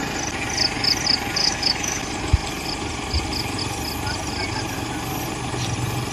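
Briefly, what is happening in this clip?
Night ambience.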